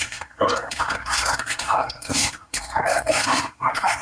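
Footsteps crunching in fresh snow at a walking pace, about two steps a second, with faint short animal calls over them.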